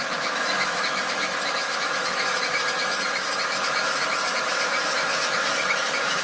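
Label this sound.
band saw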